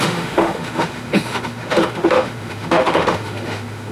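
Irregular metallic clicks, taps and scrapes of a hand tool working at a bent, grease-covered mount on a Triumph TR6's steel chassis frame.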